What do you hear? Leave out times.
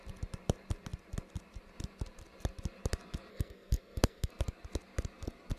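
Rapid fingertip and fingernail tapping on a flat, hard rectangular object, close to the microphone, in quick irregular flurries over a faint steady hiss of rain.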